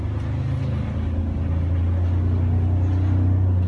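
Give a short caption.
Dog barking in bursts.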